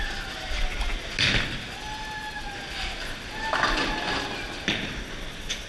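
Bowling alley noise: one sharp, loud crack of an impact about one and a half seconds in, then a few fainter knocks, with faint voices in the background.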